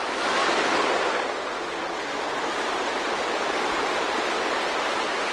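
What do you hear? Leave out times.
Ocean surf breaking and washing in.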